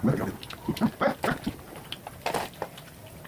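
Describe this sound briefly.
People eating.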